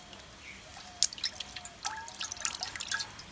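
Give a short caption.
Scattered wet ticks and drips as hands pick up and lay down raw trigger fish fillets on a plate, with faint short chirps repeating in the background.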